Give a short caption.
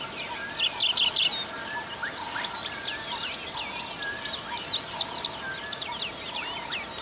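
Many birds calling at once: quick high chirps and trills, thickest in a few loud flurries, over a fainter wavering lower call.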